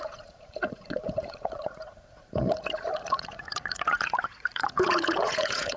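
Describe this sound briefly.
Underwater sound picked up by a camera submerged in a swimming pool: water gurgling and bubbling around the lens, with a steady hum and a few sharp knocks.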